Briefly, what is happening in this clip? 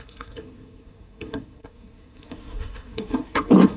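Coolant poured from a plastic jug through a funnel into a motorcycle's plastic overflow reservoir, trickling and dripping as it fills.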